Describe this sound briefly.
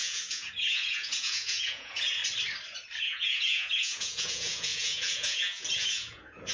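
A large flock of budgerigars chattering and chirping without pause, with wings flapping as birds fly between perches.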